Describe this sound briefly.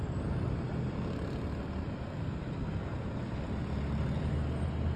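Steady traffic on a multi-lane avenue: city buses and cars driving past.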